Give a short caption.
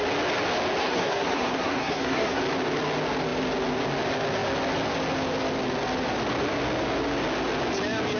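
A field of IMCA dirt modified race cars racing around a dirt oval. Several V8 engines overlap, their pitch rising and falling as the cars brake into the turns and accelerate out of them.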